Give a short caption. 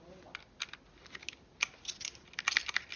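Typing on a Moonlander mechanical keyboard with Gateron Pro White switches and low-profile keycaps: irregular flurries of quick key clicks with short pauses between.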